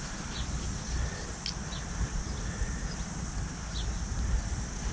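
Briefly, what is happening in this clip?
Outdoor ambience in grass.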